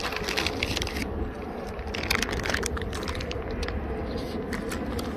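Canada goose pecking pellets from a person's open palm, its bill making light, irregular clicking taps, over a steady low rumble.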